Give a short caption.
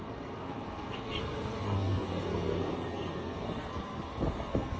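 Steady engine and road noise heard from the back of a moving motor scooter in light city traffic, with wind rushing over the microphone.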